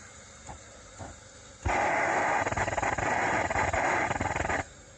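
Brass gas torch of an oxalic acid vaporizer lighting with a sharp pop, then burning with a loud, sputtering noise for about three seconds before cutting off suddenly. Sputtering like this is a sign that the gas pressure is set too high.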